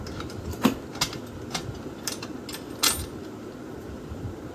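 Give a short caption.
Small metal parts and tools clinking and clicking irregularly while a child's bicycle is assembled by hand.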